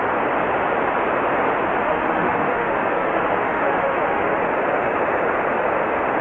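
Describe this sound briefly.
Mountain stream water rushing steadily.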